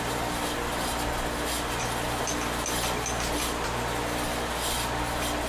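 Brass air-hose quick-coupler being handled and pushed onto a hose barb held in a lathe chuck: a few faint small metallic clicks over a steady low hum.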